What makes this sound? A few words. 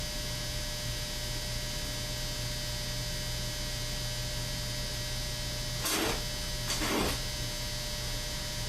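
metal file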